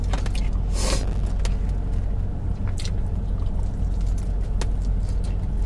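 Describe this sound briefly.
Eating sounds: chewing.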